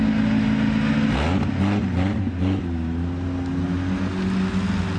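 Jeep engine running hard at high revs while the Jeep is stuck in a mud pit. About a second in, its note wavers up and down as the throttle is worked, then steadies again.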